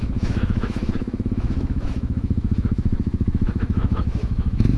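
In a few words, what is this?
motorcycle engine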